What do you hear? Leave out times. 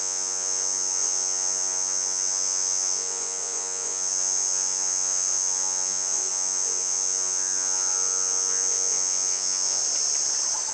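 Steady high-pitched shrilling of an insect chorus from crickets or cicadas.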